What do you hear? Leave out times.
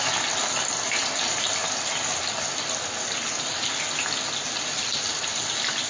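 Wet, soaked chana dal deep-frying in hot oil in a steel kadhai.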